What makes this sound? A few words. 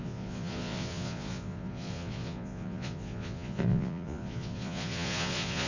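plastic wrapping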